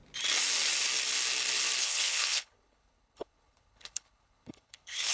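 18-volt cordless 3/8-inch right-angle ratchet wrench running free for about two seconds, then, after a few clicks as the forward/reverse selector on its head is flipped, running again in the other direction. Each run spins up quickly and then holds a steady whirr.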